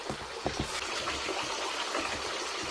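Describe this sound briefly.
Dried maize kernels being twisted off the cob by hand and falling into a woven bamboo basket.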